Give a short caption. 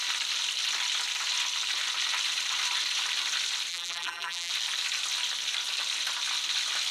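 Whole marinated chicken deep-frying in hot oil.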